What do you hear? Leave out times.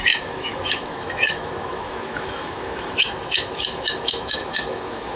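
Light, irregular metallic clicks from a spool valve and its spring being worked in their bore in a 200-4R transmission valve body.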